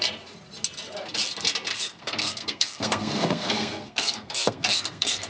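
Clicks, clinks and rattles of metal bolts and anchor-point brackets being handled and threaded in loosely by hand on a metal cargo storage shelf, with a couple of longer rattling scrapes in the middle.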